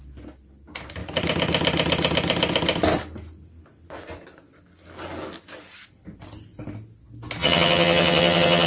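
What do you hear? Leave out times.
Industrial sewing machine stitching a zipper seam in about four short start-stop runs, a fast even needle rhythm.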